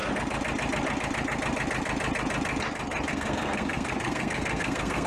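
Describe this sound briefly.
Compact tractor's engine running steadily close by, with an even, rapid firing pulse, while it works the front-end loader.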